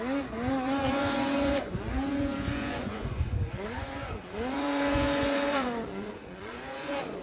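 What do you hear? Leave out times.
Mountain snowmobile's two-stroke engine revving in repeated throttle bursts.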